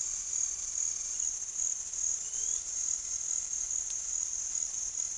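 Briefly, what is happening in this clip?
Steady, high-pitched insect chorus: one unbroken trill.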